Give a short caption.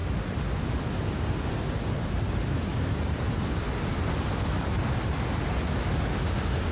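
Wind rushing over the phone's microphone: a steady roar with a heavy, unsteady low rumble.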